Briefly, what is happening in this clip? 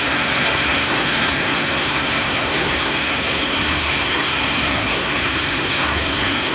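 ATC CNC router with a multi-drill boring unit working a particleboard panel.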